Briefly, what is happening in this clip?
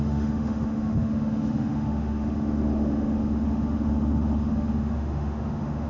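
An engine idling steadily with a low hum.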